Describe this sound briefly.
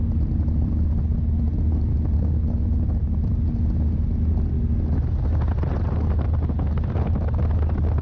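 Steady drone of a small propeller plane's engine and propeller heard from inside the cabin.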